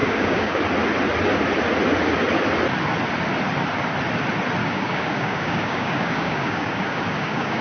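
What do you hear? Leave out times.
Steady heavy rain, an unbroken hiss of falling water that shifts slightly in level a few times.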